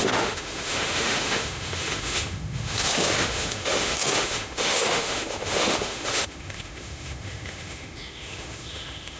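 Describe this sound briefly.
Fabric rustling and handling as sleeping gear is laid out.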